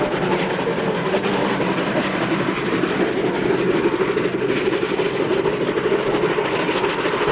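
ČSD class 477.0 three-cylinder steam tank locomotive running past hauling a coach, a steady dense train sound.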